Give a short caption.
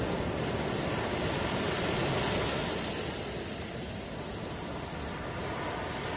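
Ocean surf: small waves breaking and washing up a sandy beach in a steady rush of water.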